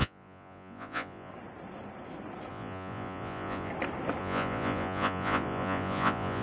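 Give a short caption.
Camp cookware and gear being handled: light clicks, taps and rubbing of small metal and plastic parts.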